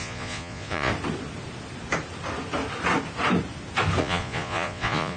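Thin, freshly vacuum-formed PETG plastic sheet being lifted off the forming frame and handled: a loud snap about a second in, then a run of irregular crackles and pops as the sheet flexes.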